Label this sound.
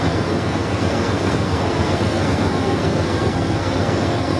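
train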